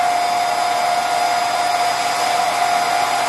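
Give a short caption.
Electric balloon inflator running steadily with a high motor whine as it fills a foil pumpkin balloon.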